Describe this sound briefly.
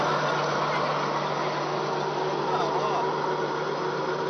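Flat die pellet mill running steadily while pressing animal feed into pellets: a loud, even machine hum with a strong low steady tone and several higher steady tones.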